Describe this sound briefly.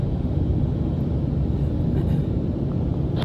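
Road noise inside a moving car: a steady low rumble of tyres and engine at highway speed.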